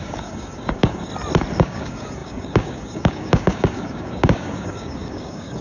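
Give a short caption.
Aerial firework shells bursting.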